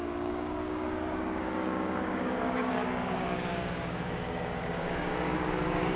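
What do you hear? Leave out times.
Powered paraglider (paramotor) engine and caged propeller droning as it flies low overhead.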